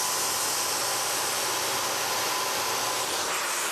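Circular saw running and cutting through a door's wooden trim casing, a steady motor whine with a hissing cut. The sound changes about three and a half seconds in as the cut finishes.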